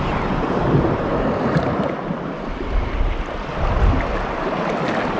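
Small sea waves washing against a rocky shore: a steady rushing noise.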